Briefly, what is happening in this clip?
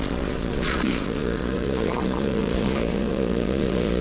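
A steady low mechanical hum with several held tones, like a running fan or motor, with a few faint clicks from handling.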